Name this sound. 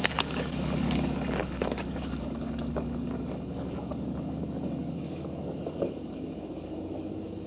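camera, engine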